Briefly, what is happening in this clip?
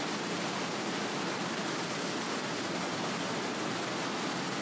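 Ocean surf breaking along a beach, heard from a distance as a steady, even rush of noise.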